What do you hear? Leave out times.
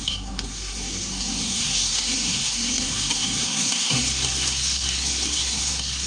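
Chopped onion sizzling in hot olive oil in a stainless steel pan, stirred and scraped with a metal spoon.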